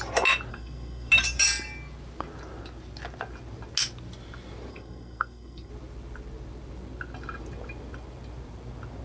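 Glass coffee carafes and brewers clinking and knocking as they are handled: two small clusters of clinks, one with a short ringing tone, near the start, then a single sharp click about four seconds in and a few faint ticks.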